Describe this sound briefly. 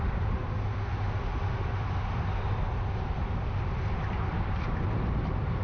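Steady rush of wind and road noise on a bicycle-mounted camera's microphone, riding at race speed in a pack.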